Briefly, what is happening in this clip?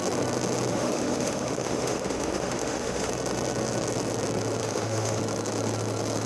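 Fireworks going off.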